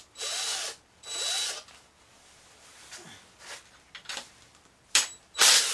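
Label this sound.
cordless drill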